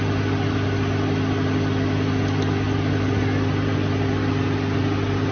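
Steady low room hum made of several even tones, with two faint clicks close together about two and a half seconds in.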